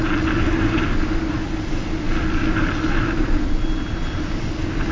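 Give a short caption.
Garrett AT-series metal detector sounding as its coil is swept over grass.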